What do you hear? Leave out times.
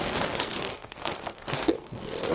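Cloth rustling and crumpling as a bundle wrapped in plaid shirts is shaken hard in the arms, to churn the cream mixture inside into ice cream.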